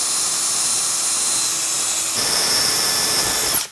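Cordless drill running a twist bit into an MDF trammel arm with a steady whine. About two and a half seconds in, its pitch steps up and it gets a little louder, and it stops abruptly just before the end.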